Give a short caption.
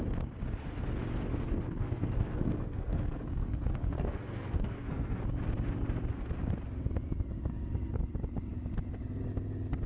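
Cruiser motorcycle engine running under way, its low note stepping up and down a few times as the throttle and gears change, with wind rushing over the microphone.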